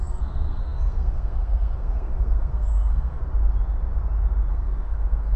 Berlin, Buch, Am Sandhaus - forest edge, former Stasi hospital, birds, Autobahn drone
morning birds /w traffic drone
(remote microphone: AOM5024/ IQAudio/ RasPi Zero/ LTE modem)
Deutschland, 4 March, 06:30